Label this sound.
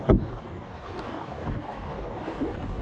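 kayak paddle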